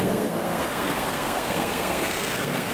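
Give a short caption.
Super typhoon wind and driving rain, a steady loud rush with gusts buffeting the microphone.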